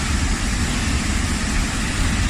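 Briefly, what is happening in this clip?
A waterfall's steady rush of falling water, with a strong low rumble underneath.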